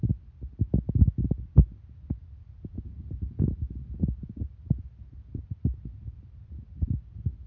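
Calico cat purring while being stroked: a low, throbbing hum with uneven pulses.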